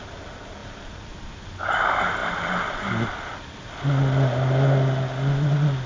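A man snoring while lying face-down: a rasping breath about one and a half seconds in, then a long low snore from about three and a half to five and a half seconds in.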